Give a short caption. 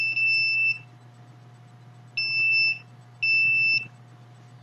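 Handheld electromagnetic-field meter sounding a high-pitched alarm tone as it is held against the body.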